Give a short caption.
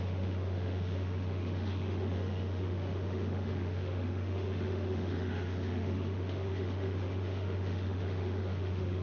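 Diesel engine of heavy earthmoving machinery running steadily, a constant low drone with no pauses or sudden changes.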